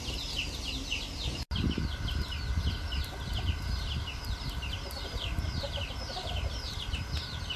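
Birds chirping steadily: a chorus of quick, falling high chirps, several a second, over a low rumble. The sound drops out for an instant about one and a half seconds in.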